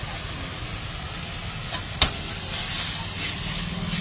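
Chicken lollipops sizzling in hot oil in a wok while a spatula stirs them. A sharp clank of the spatula on the wok comes a little over one and a half seconds in, and the sizzling hisses louder after it.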